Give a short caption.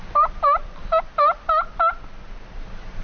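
Wild turkey yelping.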